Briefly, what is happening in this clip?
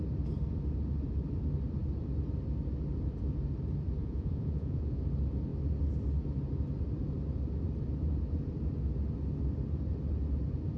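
Steady cabin noise of an Airbus A321neo climbing out after takeoff: a low, even rumble of its Pratt & Whitney geared turbofan engines and the airflow past the fuselage, heard from a window seat.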